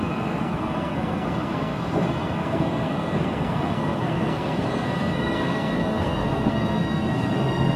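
A train running on the line: steady rail and running noise with high whining tones that drift slightly lower in pitch.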